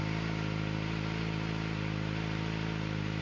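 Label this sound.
motorcycle engine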